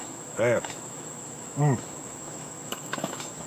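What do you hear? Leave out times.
A steady, high-pitched insect trill, crickets or similar, held on one unbroken note.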